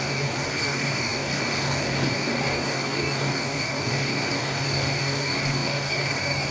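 Gear motor of a Taber-type paper stiffness tester running steadily as it turns the sample clamp to bend a paper test strip: an even hum with a thin, high whine over it.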